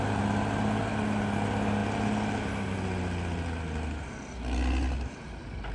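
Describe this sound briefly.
CAT D6R XL bulldozer's diesel engine running under load as the dozer pushes soil.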